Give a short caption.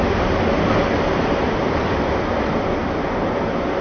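Wind and heavy rain of a tornado-producing thunderstorm: a steady rushing noise, strongest in the low range, without a siren or any distinct impacts.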